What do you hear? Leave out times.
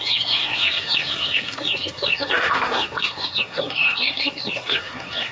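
A flock of young chickens peeping continuously in high, rapid chirps, with lower clucking calls mixed in as they feed.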